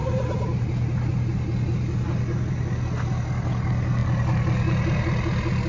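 A vehicle engine idling steadily, a continuous low hum with a faint regular pulse.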